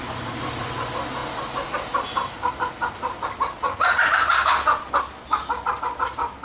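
A hen clucking in a run of short, evenly spaced calls, about three a second, loudest around three and a half to four and a half seconds in.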